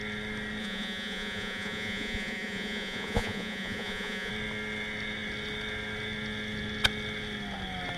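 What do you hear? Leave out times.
Johnson Seahorse 15 hp outboard motor running steadily at speed, driving a small inflatable boat.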